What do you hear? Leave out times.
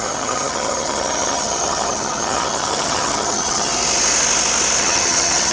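An engine running steadily, with no change in speed.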